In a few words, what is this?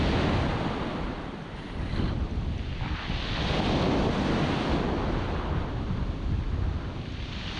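ocean surf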